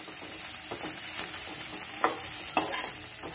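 Sliced onions with turmeric sizzling in hot oil in a non-stick kadai, with a steady hiss. A steel ladle stirs them and scrapes and knocks against the pan several times, loudest about two and two and a half seconds in.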